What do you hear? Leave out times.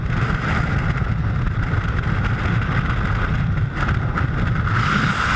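Freefall wind rushing over a skydiver's camera microphone: loud, steady, with a deep rumble and a hiss.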